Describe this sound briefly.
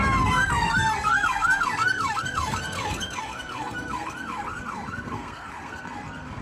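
Fire engine sirens passing in traffic.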